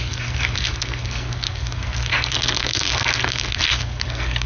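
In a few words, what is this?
slime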